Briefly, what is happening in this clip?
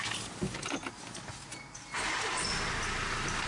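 Clicks and rustles of handling inside a Land Rover Discovery Sport's cabin.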